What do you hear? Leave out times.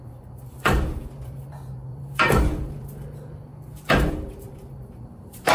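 Hammer blows striking to pull a front CV axle out of a 2017 Toyota Tacoma's differential against the retaining clip that holds its inner end.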